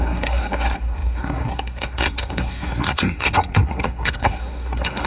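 Plastic steering-column shroud being pried upward off its clips: a string of sharp plastic clicks and scrapes, with the keys hanging in the ignition jangling as the cover is jostled.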